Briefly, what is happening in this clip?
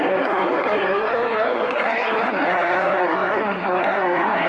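CB radio receiver on channel 28 picking up distant skip.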